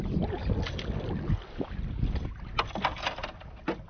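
Wind rumbling on the microphone and water lapping against the side of a canoe, with a few short, sharp splashing sounds about a second in and again around three seconds in.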